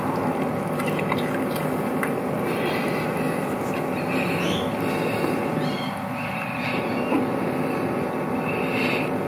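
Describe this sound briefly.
A person quietly chewing a mouthful of lamb-and-rice stuffed vine leaf (dolma), over a low steady room hum.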